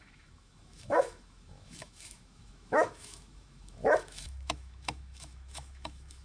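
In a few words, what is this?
dog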